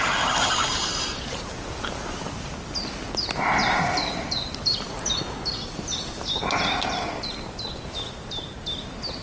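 A bird singing a long series of short, repeated downward-slurred notes, about three a second, with brief gusts of rustling noise and a couple of sharp clicks in the middle.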